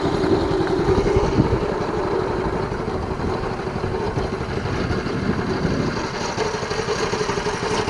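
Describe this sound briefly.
A fishing boat's engine running steadily with an even hum.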